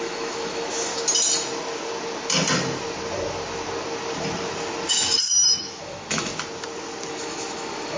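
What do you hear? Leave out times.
Sharp metallic clinks and taps of a hand tool on the steel high-pressure fuel line and fittings as a diesel injector is connected on a common-rail test bench.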